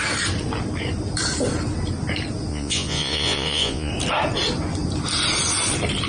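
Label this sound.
slurping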